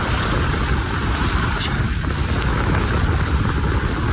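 A car driving over a wet, unpaved mountain track, heard from inside: a steady deep rumble of road and engine noise with a light click about two seconds in.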